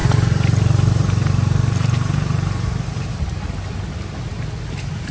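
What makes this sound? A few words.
vehicle engine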